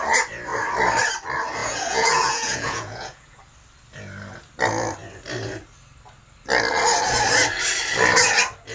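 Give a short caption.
Pigs in a pen calling loudly and almost without a break.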